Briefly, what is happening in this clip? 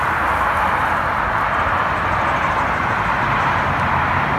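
Steady background rumble of distant town traffic, with no distinct events and slowly growing louder.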